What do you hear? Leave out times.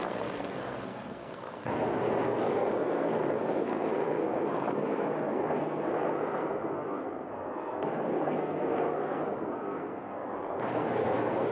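Mi-8 military transport helicopters flying low overhead: a steady rush of rotor and turbine noise.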